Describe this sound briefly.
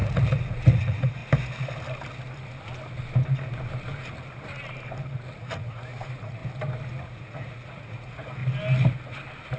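Wind buffeting the microphone and water rushing along the hull of a Thistle dinghy under sail, a steady rumbling wash that swells and eases, with a few sharp knocks.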